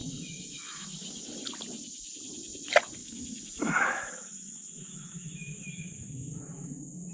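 Insects keep up a steady high-pitched drone, with faint short chirps here and there. About two and a half seconds in there is a sharp click, and a second later a short rushing noise.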